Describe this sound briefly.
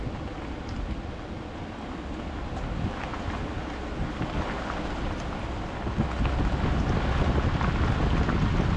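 Chevrolet Silverado pickup truck driving slowly along a dirt trail, heard from a camera mounted on its body: a low rumble of engine and tyres on dirt, with wind on the microphone and a few small ticks.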